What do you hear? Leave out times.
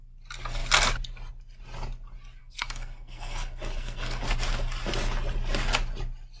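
Rustling and scraping of clothing and tactical gear being handled, with scattered sharp clicks, over a steady low hum.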